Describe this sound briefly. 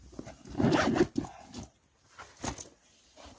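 Nylon backpack being packed and zipped shut: a few short rasping zipper pulls among rustling of the bag and a jacket stuffed into it.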